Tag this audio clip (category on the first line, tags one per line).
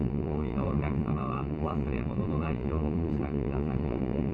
Soundscapes > Other
announcements
Hayabusa
japan
sendai
shinkansen
train